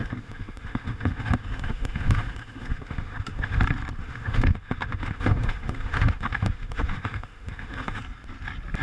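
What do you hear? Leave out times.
Mountain bike riding over a rough dirt trail: a continuous rumble of tyres and frame, with frequent rattles and knocks from the bike over bumps, and wind on the microphone.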